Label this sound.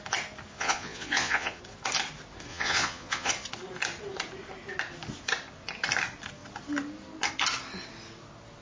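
clicks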